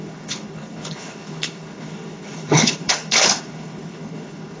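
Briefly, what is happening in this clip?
Eating sounds from a king crab seafood boil in a foil pan: scattered sharp clicks and crackles.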